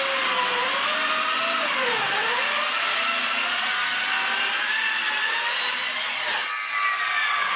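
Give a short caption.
Corded power saw cutting through particle-board subfloor, its motor whining steadily, the pitch dipping and recovering as the blade loads up in the cut.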